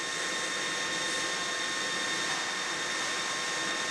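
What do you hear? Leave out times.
Fryer ET-21 CNC toolroom lathe cutting a metal bar: a steady machine whine made of several constant high tones over an even cutting hiss.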